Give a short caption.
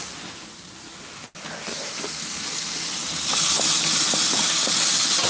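Florentine (T-bone) beef steak sizzling on a gas grill's hot grates.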